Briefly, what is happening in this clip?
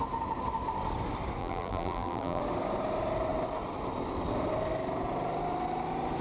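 Go-kart engine running hard around a track, heard from the driver's seat, its pitch rising on the straights and dropping as the driver lifts off for corners, over a steady rushing noise.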